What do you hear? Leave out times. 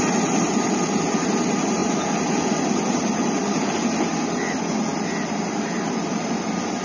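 Class M7 diesel-electric locomotive's GM 8-645E V8 two-stroke diesel engine running steadily.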